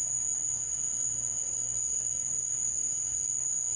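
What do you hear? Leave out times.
Night insects singing in chorus: one high, continuous trill with a steady, regular pulse.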